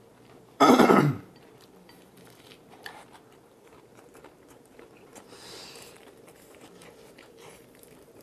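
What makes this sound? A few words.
cough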